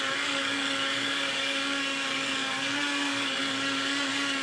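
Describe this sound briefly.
Electric countertop blender running steadily, blending a banana and powdered-milk shake, its motor holding one steady pitch.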